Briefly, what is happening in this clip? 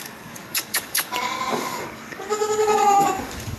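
Small livestock bleating.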